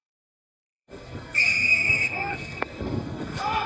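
About a second of silence, then live match sound cuts in with a referee's whistle blown once, a single steady blast of under a second and the loudest sound. Shouts from players and onlookers follow over the field noise.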